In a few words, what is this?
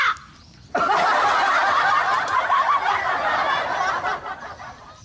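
bird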